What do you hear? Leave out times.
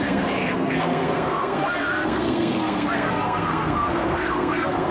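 Several race trucks' engines running at speed around a paved oval short track.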